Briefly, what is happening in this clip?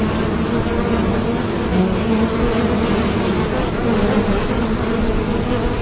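Many honeybees flying in and out at a hive entrance: a steady, dense buzzing hum with several wavering pitches as bees pass close by.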